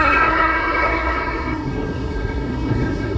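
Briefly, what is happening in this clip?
WAG-12 electric freight locomotive sounding its horn as the train draws near.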